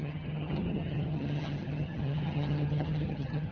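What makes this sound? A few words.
boat engine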